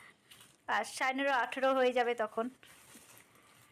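Speech: one voice talks for about two seconds, starting about a second in. There is only quiet room sound around it.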